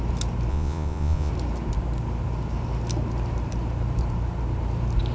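Steady low background hum, with a few faint ticks as the twisted pairs of a Cat6a cable are separated and untwisted by hand.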